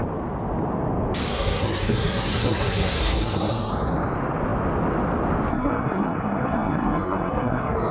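Whitewater rapids rushing loudly around a kayak running them, a steady churning noise with spray and water splashing over the camera. Near the end a brief tone rises and falls.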